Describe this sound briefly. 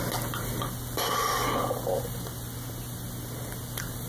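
A person breathing audibly through nose and mouth, with several short breaths and sniffs, while his hands make soft taps and rustles as he signs. A steady low hum sits underneath.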